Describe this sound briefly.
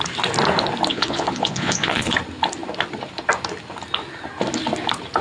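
Spatula stirring a thick creamy gravy with paneer cubes in a nonstick pan, making wet squelching and irregular clicks against the pan.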